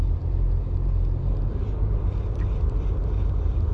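Steady low rumble of a ship's engine running, even throughout.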